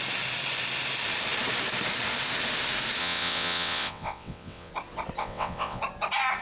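For the first four seconds, a loud steady rushing noise that cuts off abruptly. Then chickens clucking at a PVC pipe feeder, with a scatter of sharp taps.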